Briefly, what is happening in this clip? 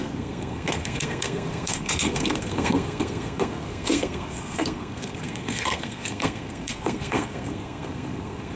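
Small hard craft pieces clicking and clattering irregularly as fingers sort and pick them off a plastic plate and press them into a plastic dish.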